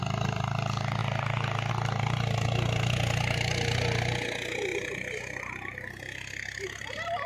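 A steady low hum that stops abruptly a little past halfway, under the voices of people talking and calling.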